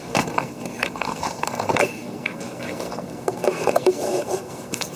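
Scattered knocks and scrapes over quiet classroom room noise, the two sharpest about half a second and two seconds in.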